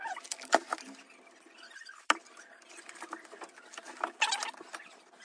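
Handling noise from fitting a plastic chin mount and its strap onto a motorcycle helmet: irregular rustling and scraping with a few sharp plastic clicks, the loudest about half a second in and about two seconds in. The audio is sped up to double speed, so the scrabbling sounds quick and high.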